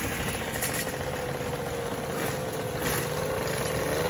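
Motor scooters towing trolleys of racing tyres, their small engines running steadily at low speed. The engine note rises slightly near the end.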